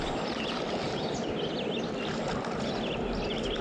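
Steady rush of flowing stream water, with small birds chirping in quick, repeated short notes over it.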